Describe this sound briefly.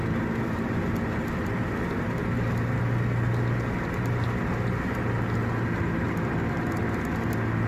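Inside a moving Honda car on a wet freeway: steady engine hum and road noise, with rain.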